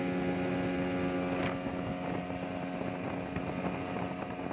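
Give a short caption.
A fully loaded speedboat's engine runs at a steady pitch at speed, with wind and water rushing past.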